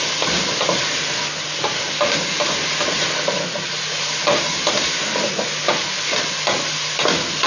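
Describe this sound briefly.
Chopped onions sizzling in olive oil in a pot while a wooden spoon stirs them, knocking and scraping against the pot many times.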